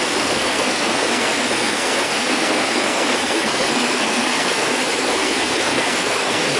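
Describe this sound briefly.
Running water of a forest stream, rushing steadily without a break.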